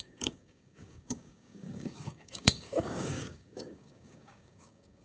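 Small metal safety-cable clips on a lift-up roof bed's latch being clicked back into place, a handful of sharp clicks with the loudest a little under two and a half seconds in, and soft rustling of handling in between.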